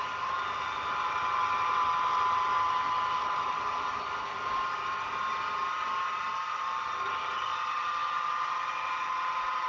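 Milling machine spindle running steadily with a high whine as a small end mill cuts into an aluminium part. Right at the end the whine bends down in pitch and dies away as the spindle stops.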